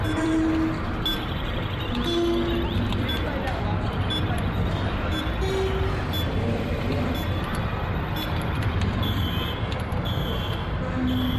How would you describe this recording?
Inside a tent construction with several different coin game machines. The sound of game machines - fun for money. international city scapes - topographic field recordings and social ambiences